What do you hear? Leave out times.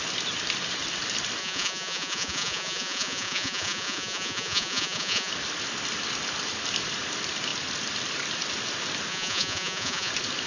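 Steady rain falling onto a flooded creek: an even high hiss with scattered ticks of drops.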